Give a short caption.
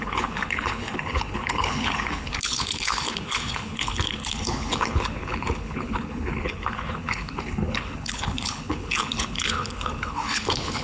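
Close-miked chewing of chewy Korean pressed meat (pyeonyuk), with dense, irregular wet mouth clicks and crunches.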